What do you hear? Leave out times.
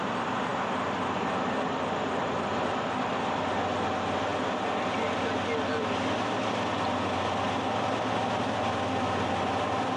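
Norfolk Southern diesel locomotives hauling a coal train approach, their rumble growing steadily louder.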